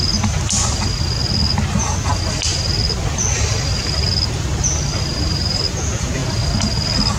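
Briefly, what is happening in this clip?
Insect calling in an even rhythm.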